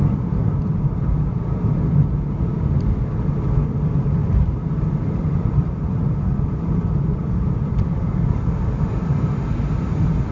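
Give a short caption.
A car being driven: steady engine and road noise, with a few faint ticks late on.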